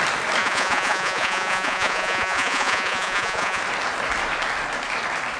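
Audience applauding: many hands clapping in a dense, steady ovation that starts to die down near the end.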